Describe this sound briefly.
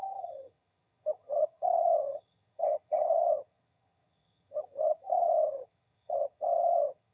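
Spotted dove cooing.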